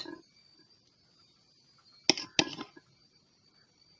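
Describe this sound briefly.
Spoon clinking against a bowl while scooping stuffing into a cuttlefish.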